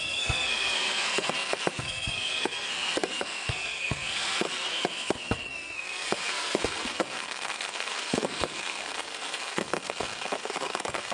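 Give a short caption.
Aerial fireworks: several whistling shells, each whistle falling in pitch, over a dense crackle of popping bursts.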